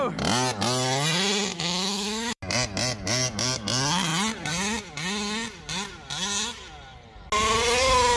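Two-stroke petrol engine of a 1/5-scale RC truck with a tuned pipe, revved in quick blips that rise and fall in pitch, then held at a steady high rev near the end.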